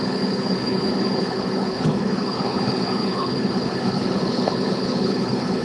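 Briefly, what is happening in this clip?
Silver-paste dispensing robot running as its nozzle head traces the grid line.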